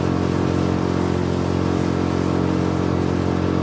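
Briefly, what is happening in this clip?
Pressure washer's engine running steadily under the hiss of water spraying from the wand.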